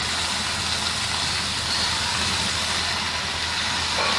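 Masala-coated chicken sizzling in an open aluminium pressure cooker on the stove: a steady, even hiss of the marinade cooking down in the pot.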